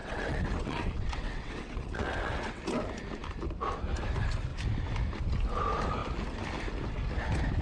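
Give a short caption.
Mountain bike ridden fast over a dirt trail: wind buffets the camera microphone with a steady low rumble, and the bike rattles and knocks over the bumps.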